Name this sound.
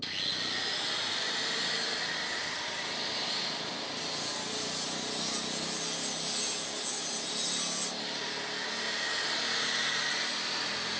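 angle grinder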